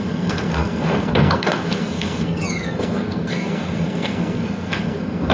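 A door being opened and shut, with scattered knocks and clicks and a short falling squeak about two and a half seconds in, over a steady low room hum.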